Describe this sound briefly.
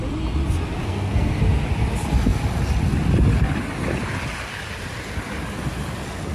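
Snowy city street ambience: traffic noise and low wind buffeting on the microphone.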